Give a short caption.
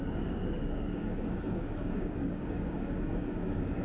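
Interior of an R160 subway car running at speed: a steady rumble of wheels on rail with a steady motor hum.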